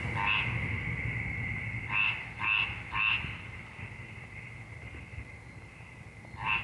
Sound effects > Animals
The croak of a squirrel tree frog.